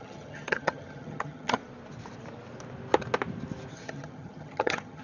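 Scattered light clicks and taps from a freshly cut length of black plastic landscape edging being handled and knocked against a workbench. There are about half a dozen sharp ticks in all, some of them in quick pairs.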